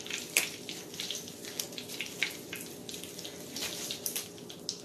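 Hot oil sizzling in a cast iron skillet while pork chops fry: a steady hiss with scattered crackling pops.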